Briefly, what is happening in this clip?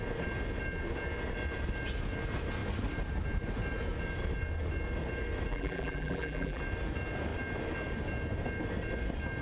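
Freight cars of a long mixed freight train rolling past close by: a steady rumble of steel wheels on the rails, with a steady high tone running through it.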